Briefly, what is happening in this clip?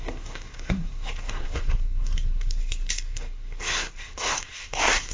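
Packaging on sealed trading-card boxes being torn and handled.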